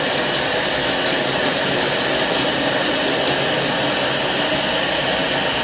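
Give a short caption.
N scale model freight train running along the track: a steady mechanical hum with faint, irregular light clicks.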